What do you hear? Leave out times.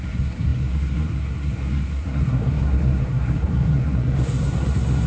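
A steady low rumble.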